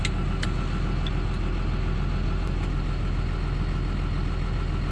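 John Deere tractor's diesel engine running steadily, heard from inside the cab, with two light clicks in the first second.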